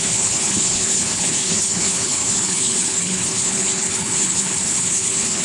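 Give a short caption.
Sawmill band saw running steadily while it rips a log lengthwise, with a constant hum and a high whine.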